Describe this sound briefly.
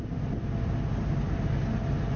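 Heavy diesel truck engine running under way, with steady road rumble, heard from inside the cab.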